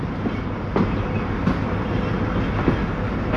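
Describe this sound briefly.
Passenger train coach rolling slowly out of a station, heard from its open doorway: a steady low rumble from the running gear with irregular clicks and knocks as the wheels pass over rail joints and points.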